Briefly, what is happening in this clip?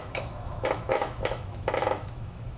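A screwdriver clinking and scraping against the metal pipe and hose clamp of an engine oil cooler as a rubber coolant hose is pried and wiggled off, in irregular clicks and scrapes. A steady low hum runs underneath.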